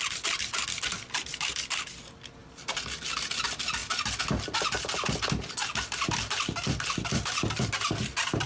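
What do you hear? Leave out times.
A multi-blade straight-razor scraping tool drawn back and forth across a granite slab, shaving cured UV stone-repair adhesive down level with the stone: a continuous dry scraping.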